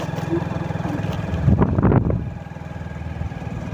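Vehicle engine running steadily while on the move along a road, a low even rumble, with a louder noisy swell about halfway through.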